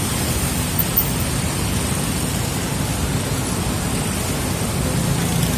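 Steady low rumble of road traffic and heavy construction machinery engines running, with no single distinct event.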